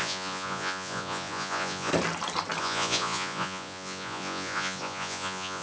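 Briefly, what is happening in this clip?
Wooden spatula stirring a thick, simmering chicken curry in an unglazed clay pot: wet sloshing and squelching with irregular small knocks and scrapes against the pot.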